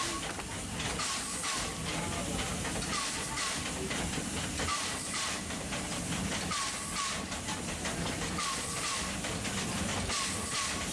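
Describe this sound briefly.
Small steam locomotive running.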